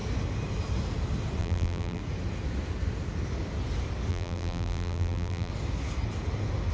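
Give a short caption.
Freight train cars, mostly autoracks, rolling past at close range: a steady rumble of steel wheels on rail, with a couple of sharp clicks late on.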